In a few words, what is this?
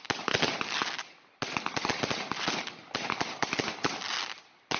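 fireworks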